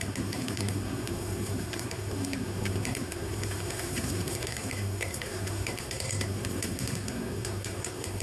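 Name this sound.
parrot beak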